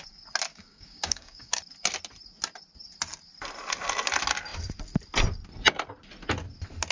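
Loose metal screws clinking as they are dropped by hand into the plastic bins of a Milwaukee Packout organizer: a quick, uneven run of small clicks, with a burst of rattling a little past halfway as a handful is stirred through.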